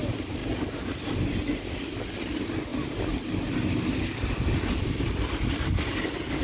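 Wind on the microphone and a steady low rumble riding a fixed-grip quad chairlift, with one short, loud thump near the end as the chair's grip passes over a tower's sheave train.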